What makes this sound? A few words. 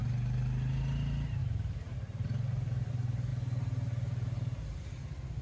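motorcycle engine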